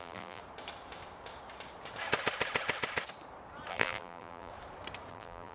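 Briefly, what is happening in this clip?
Airsoft guns firing: scattered single shots.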